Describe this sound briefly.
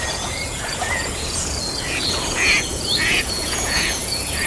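Birds calling over an outdoor ambience.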